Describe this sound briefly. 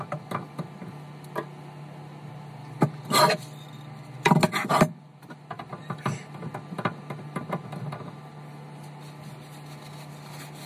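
A steady low hum with scattered clicks and knocks.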